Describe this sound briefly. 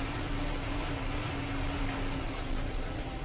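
Truck engine running steadily with road noise, heard from inside the cab as the lorry drives.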